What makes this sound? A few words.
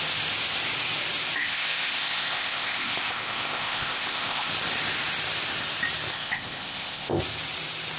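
sizzling food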